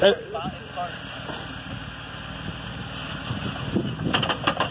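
A Jeep Wrangler JK's 3.8-litre V6 idling in gear with the clutch out while the unloaded tires turn freely: the Trutrac limited-slip differential is not sending torque to the wheels that have grip. About three and a half seconds in comes a quick run of sharp clicks, which the spotter takes for a U-joint binding at full axle articulation.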